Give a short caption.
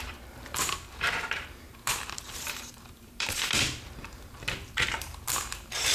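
LECA clay pebbles being picked up by hand and dropped into a small plastic plant pot: scattered light clicks and rattles.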